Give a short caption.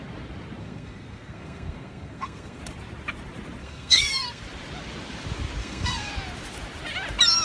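A flock of gulls calling while being fed by hand.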